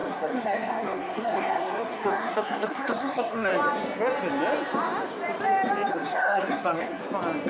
Ob. Königsstraße, Kassel, Germany - A postcard from Kassel
Tascam DR-05 + Soundman OKM I
Hessen, Deutschland, 7 August 2022